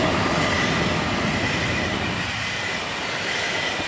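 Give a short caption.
Class 411 ICE T high-speed electric multiple unit running through the station: a steady rumble of wheels on rail that swells as it passes.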